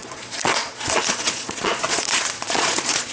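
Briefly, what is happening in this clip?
Clear plastic shrink wrap being torn and pulled off a cardboard retail box by hand.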